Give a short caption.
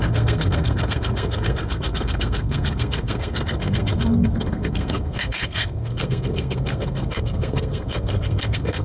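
Hand tools working on an outboard lower unit's water pump housing: scraping and scattered clicks.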